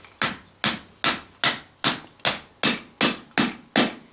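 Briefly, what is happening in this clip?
Blacksmith's hand hammer striking hot steel bar stock on an anvil while forging a rams horn hook.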